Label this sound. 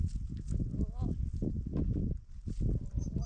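dog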